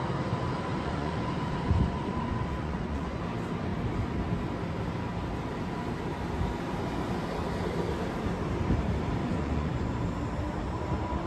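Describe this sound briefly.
EMU500 electric commuter train moving along the platform close by, with a steady rolling rumble and a constant electric motor whine.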